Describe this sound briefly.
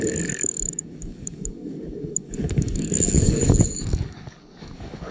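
Spinning reel being cranked while a hooked fish pulls against the line.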